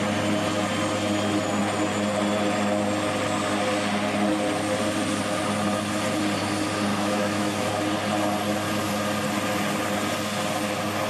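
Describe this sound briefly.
Eurocopter AS332L1 Super Puma helicopter running on the ground with its rotors turning: the steady whine of its twin Turbomeca Makila turboshaft engines over the rotor noise, with a high whine rising slowly.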